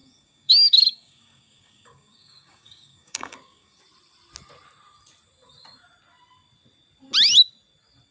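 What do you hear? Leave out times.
Female canary calling.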